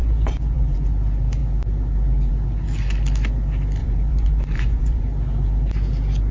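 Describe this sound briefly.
Paper pages and tucked-in paper pieces of a small handmade scrapbook being handled and turned: scattered soft rustles, crinkles and light taps, over a steady low hum.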